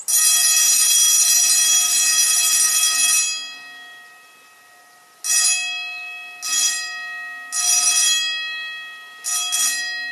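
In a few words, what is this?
fire alarm bell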